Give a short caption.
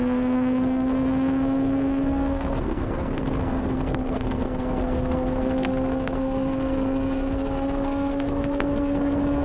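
Suzuki GSX-R1000's inline-four engine under way.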